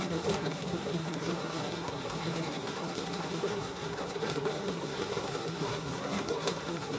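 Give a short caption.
Small electric animal-feed pellet mill running steadily, pressing mixed pig feed through its die into pellets: a constant machine drone.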